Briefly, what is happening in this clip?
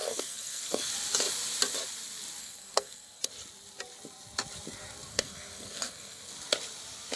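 Soaked rice and red lentils sizzling in hot oil with fried onions in a large metal karahi, while a metal spatula scrapes and clinks against the pan as the mixture is stirred.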